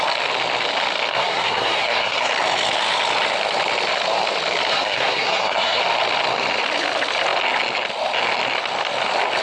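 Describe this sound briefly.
Plarail Thomas toy train running along plastic track: a steady whirr from its small electric motor and gears, with irregular clicks and rattles as the wheels cross the track joints, picked up by a camera riding on the train.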